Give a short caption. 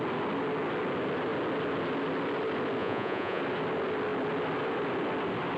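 Several dirt-track race car engines running around the oval together, a steady loud drone whose pitch rises and falls slightly as the cars circle.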